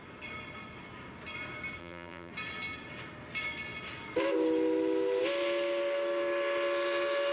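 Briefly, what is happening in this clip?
A locomotive bell rings steadily.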